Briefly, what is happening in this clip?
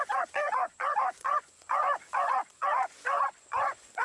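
Beagles giving tongue while trailing a rabbit: a fast, steady run of short barks from two hounds.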